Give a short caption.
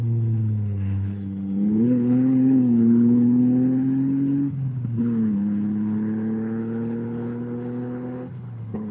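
Opel Astra race car engine revving hard, its pitch rising and falling with each lift-off and gear change.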